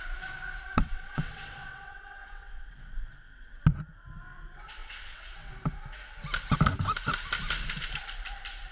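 Indoor airsoft game: scattered sharp knocks and clicks, with a quick run of clicks about six and a half seconds in, and faint far-off voices in the background.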